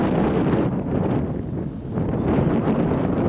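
Wind buffeting the camera microphone: a steady rumbling noise with a short lull about one and a half seconds in.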